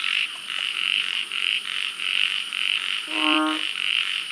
南投縣草屯鎮虎威巷, Tsaotun county, Nanto, Taiwan. - Chorus of three species of frogs
Chorus of three species of frogs, Microhyla fissipes, Polypedates braueri and Lithobates catesbeiana, recorded in a countryside road near a Lichi fruit plantation, at the elevation of 100m.